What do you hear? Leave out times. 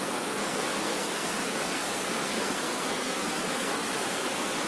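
Steady rushing of a fast river running over rapids: an even, unchanging hiss of water.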